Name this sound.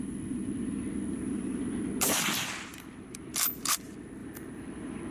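rifle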